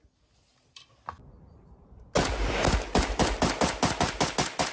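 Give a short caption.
Kalashnikov rifle firing.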